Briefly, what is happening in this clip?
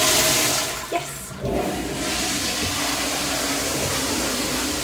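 Commercial flushometer toilet flushing.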